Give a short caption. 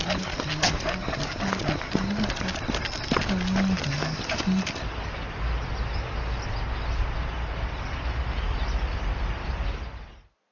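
Footsteps and a corgi's claws clicking on a ridged concrete path during a leashed walk.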